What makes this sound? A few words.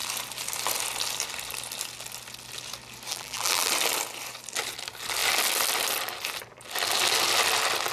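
slime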